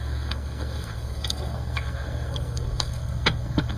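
Scattered light clicks and taps of metal and hoist chain as the cylinder head, hung from a chain hoist, is guided down by hand onto the engine block, over a low steady rumble.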